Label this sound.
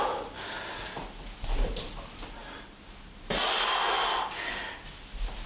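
breathing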